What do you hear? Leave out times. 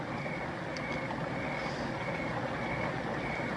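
Night-time ambience of a cricket chirping steadily.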